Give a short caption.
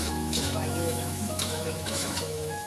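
Diced Chinese sausage and corn kernels frying with a steady sizzle in a wok, while a metal spatula repeatedly scrapes and clinks against the pan as the food is stirred.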